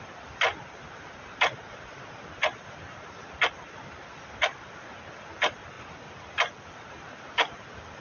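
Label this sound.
clock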